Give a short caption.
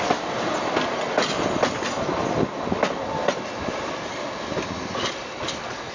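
Excursion train's open cars and caboose rolling past, the wheels clicking over rail joints.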